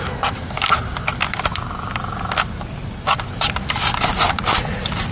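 Handling noise from a handheld video camera being carried and swung about: irregular sharp clicks, knocks and rubbing on the body near the microphone, with one louder knock about four and a half seconds in.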